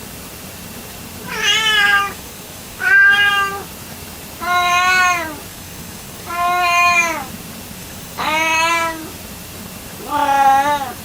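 A domestic cat meowing over and over: six drawn-out meows about two seconds apart, each rising and then falling in pitch. It is the lonely meowing of a cat left home alone.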